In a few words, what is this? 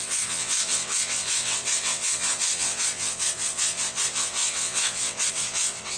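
sesame grinder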